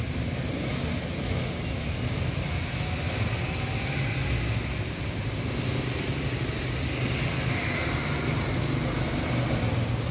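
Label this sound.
hum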